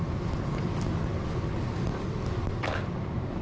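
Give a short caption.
Outdoor street ambience: a steady low rumble of wind and distant traffic.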